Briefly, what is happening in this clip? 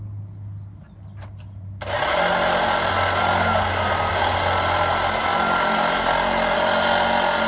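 Power carcass splitter saw running as its blade cuts down the spine of a hanging hog carcass to split it in half.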